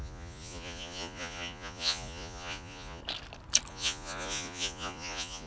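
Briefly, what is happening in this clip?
Close-miked chewing of a mouthful of rice and bulgogi, with sharp wet mouth clicks at irregular moments.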